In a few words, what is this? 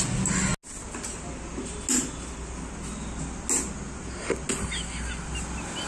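budgie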